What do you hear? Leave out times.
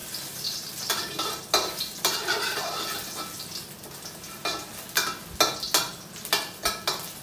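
Sliced shiitake mushrooms sizzling in oil in a steel wok, stir-fried with a metal spatula that scrapes and clinks against the wok at irregular intervals.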